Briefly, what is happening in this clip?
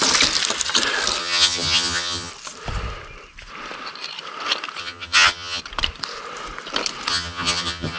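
Rustling and scattered small clicks of climbing gear and a folding pruning saw being handled.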